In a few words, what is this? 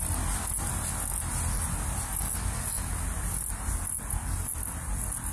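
insects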